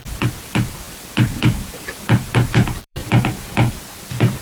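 About a dozen faint, irregularly spaced ticks of a stylus tapping a tablet screen while handwriting, against near silence.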